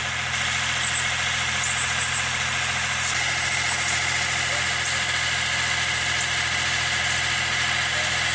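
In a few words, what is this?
truck engine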